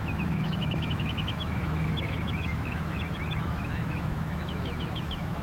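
Small birds chirping in quick runs of short, high repeated notes over a steady low rumble.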